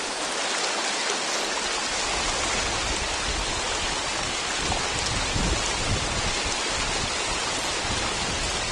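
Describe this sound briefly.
Mountain river rushing steadily, a constant broad hiss of moving water.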